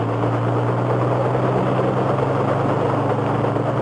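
Kaman HTK-1K drone helicopter hovering low: a steady drone from its engine and intermeshing twin rotors, holding one even pitch.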